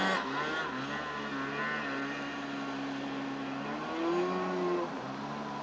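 Watercraft engine running over the water. Its pitch wavers and shifts, rising about three and a half seconds in and easing again about a second later.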